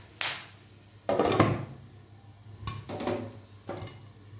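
Popcorn kernels popping in hot oil in a frying pan, a few separate sharp pops. About one and a half seconds in there is a louder clatter as a glass lid is set on the pan.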